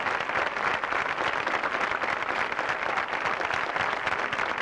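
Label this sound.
crowd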